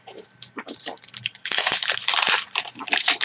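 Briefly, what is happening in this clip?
A foil trading-card pack wrapper being torn open and crinkled by hand: a run of crackling rustles.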